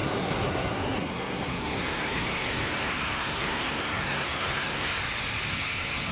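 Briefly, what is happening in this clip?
LMS Black Five steam locomotive 44932 hissing steam loudly and steadily as it reverses slowly.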